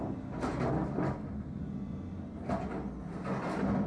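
Hyundai 180LC-7 excavator's diesel engine running steadily while its demolition grapple tears and crumples corrugated iron roofing, with irregular bursts of scraping and crunching metal and timber; the loudest crash comes near the end.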